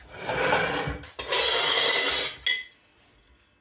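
Crisp baked shredded-pastry crust of an othmaliyeh cake crunching and rasping as a metal server cuts through and lifts a slice, in two scraping strokes. It ends with one sharp clink of metal on a plate about two and a half seconds in.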